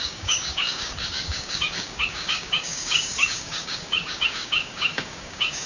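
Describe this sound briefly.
Wild birds calling in forest: short chirps and falling whistles.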